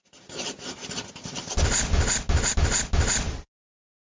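Pen scratching on paper in drawing strokes: light scratches at first, then about five louder quick strokes that cut off abruptly.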